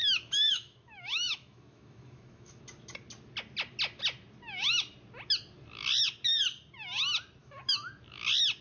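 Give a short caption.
Indian ringneck parakeet calling.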